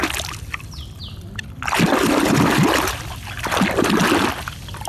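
A small toy vehicle swished by hand through water to rinse off mud: three bouts of splashing and sloshing with short, quieter gaps of trickling between them.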